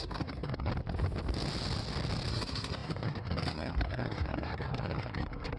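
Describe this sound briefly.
Strong gusty wind buffeting the microphone, over the rush of heavy storm surf breaking, whipped up by a passing typhoon.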